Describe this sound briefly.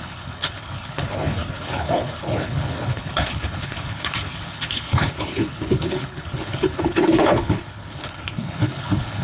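A spoon stirring thick soup in an aluminium pot, knocking against the pot several times.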